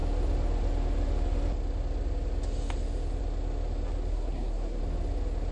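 Steady low electrical hum of a TIG welding setup while a tack weld is laid on a steel spindle gusset, with a single light tick about two and a half seconds in.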